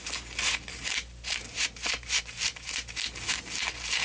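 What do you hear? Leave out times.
Close-up handling of a Popin Cookin DIY candy kit: crinkling and tearing of small paper powder packets.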